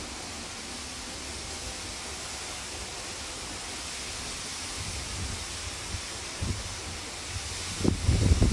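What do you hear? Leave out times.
Steady outdoor hiss with irregular low buffets of wind on the microphone.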